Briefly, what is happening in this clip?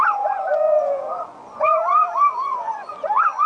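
A chorus of sled dogs howling together, many voices overlapping with rising and falling howls and some yips throughout. The dogs are excited and eager to race.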